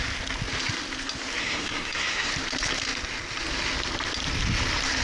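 Mountain bike rolling along a gravelly dirt singletrack: a steady rush of tyre noise with irregular clicks and rattles from stones and the bike.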